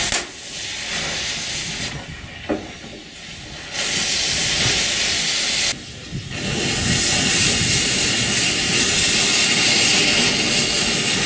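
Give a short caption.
A loader's engine running steadily, its hum stepping slightly up and down in pitch.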